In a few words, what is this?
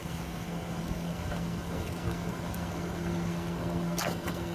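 boat motor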